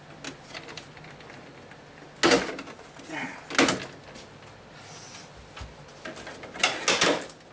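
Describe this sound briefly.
Contents and plastic parts being taken out of a refrigerator's fresh-food compartment. Irregular clunks and rattles of plastic and bottles.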